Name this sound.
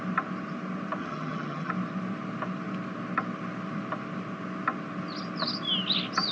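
ticking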